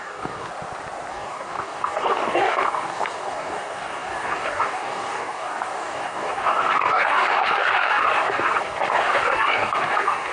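Shallow river water sloshing and splashing around a hand and a barbel being released, with a short burst of splashing early and a longer, louder stretch of splashing a little past the middle.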